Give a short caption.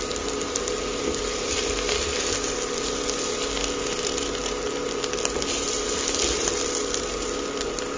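Spiced French beans sizzling faintly in a hot kadhai, a steady even crackle, with light scrapes of a wooden spatula as they are scooped into a bowl. A steady low hum from the induction cooktop runs underneath.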